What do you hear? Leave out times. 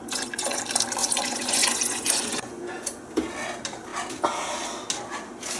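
Kitchen handling noises.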